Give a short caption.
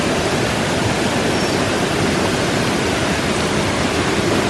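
Steady rushing of a river running close by, an even, unbroken water noise.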